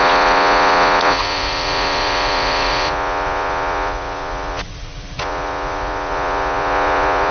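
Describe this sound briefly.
Steady electrical buzz with many even overtones, changing in tone a few times, typical of interference in a sound system.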